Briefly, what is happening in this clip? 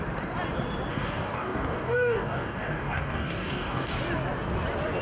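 Ambience of a football match played outdoors.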